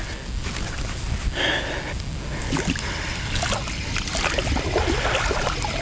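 Water sloshing and splashing irregularly around a person's legs as they wade into a shallow pond.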